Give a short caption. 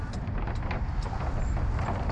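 Wind rumbling on a helmet-mounted camera while a bicycle rolls over the bridge's wooden deck planks.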